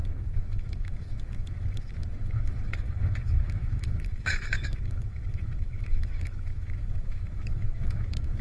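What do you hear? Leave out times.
Wind buffeting the camera microphone in a steady, fluttering rumble. A few sharp clicks and knocks come through as ski crampons are handled and fitted to touring skis.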